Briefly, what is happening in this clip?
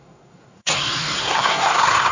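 RF signal detector's alert tone sounding as it picks up a bug transmitter.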